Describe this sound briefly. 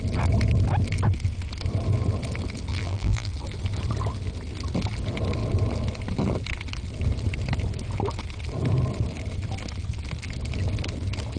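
Underwater sound picked up by a camera held beneath the surface on a reef: a steady low rumble of moving water with many scattered clicks and crackles.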